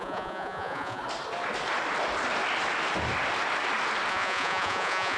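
Audience applauding, swelling over the first couple of seconds and then holding steady, with one low thump about three seconds in.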